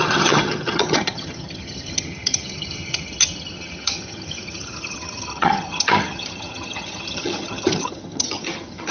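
Ice cubes from a Whirlpool refrigerator's door dispenser clattering into a glass, thinning to a few single cubes clinking in. About five and a half seconds in come two knocks as the glass moves over, then a faint stream of dispenser water running into the glass that cuts off suddenly near the end.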